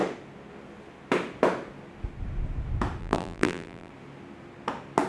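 Hand slaps of a tapping massage on a man's back and shoulders: sharp slaps in quick pairs and threes, about nine in all.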